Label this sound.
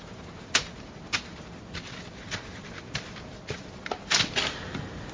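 sheet pan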